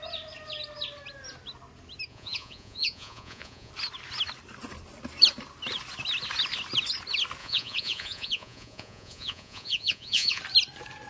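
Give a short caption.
Newly hatched chicks peeping constantly, a dense crowd of short, high cheeps. A few times a longer, lower, arching call rises above them.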